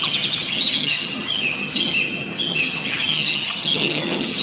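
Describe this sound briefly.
Many birds chirping and calling at once: short, quick chirps and hooked whistled notes overlapping throughout, over a low background rumble.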